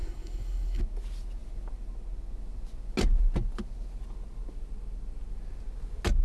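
Jeep Wrangler center-console armrest lid being unlatched and swung open: two sharp plastic clacks about three seconds apart, with a few lighter clicks, over a steady low rumble.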